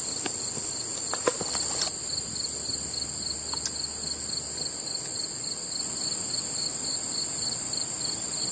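A chorus of crickets: a steady high trill with a second, rapidly and evenly pulsing chirp beneath it. A few faint clicks in the first few seconds.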